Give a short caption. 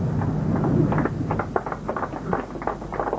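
Small crowd clapping.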